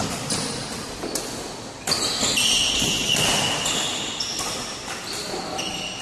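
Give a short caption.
Badminton play on a hall court.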